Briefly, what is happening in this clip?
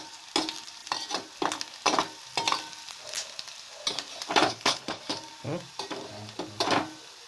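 Sliced onions sizzling in hot oil in a steel pot while a steel spoon stirs them, clinking and scraping against the pot.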